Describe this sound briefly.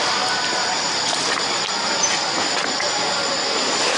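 Steady chorus of forest insects.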